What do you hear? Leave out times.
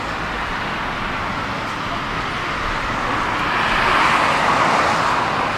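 City street traffic.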